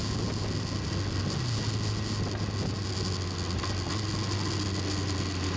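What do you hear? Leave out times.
Motorcycle engine running on the move.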